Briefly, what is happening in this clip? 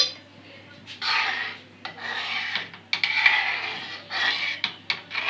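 A perforated steel skimmer clinking against a metal kadai a few times.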